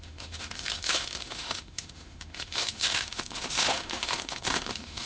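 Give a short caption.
A foil trading-card pack being torn open and crinkled by hand.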